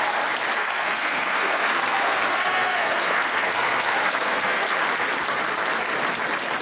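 Crowd applauding steadily, with a voice or two calling out over the clapping.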